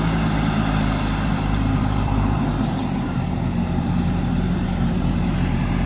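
JCB backhoe loader's diesel engine running steadily as the machine drives forward with its loaded front bucket raised. Its note shifts slightly about three seconds in.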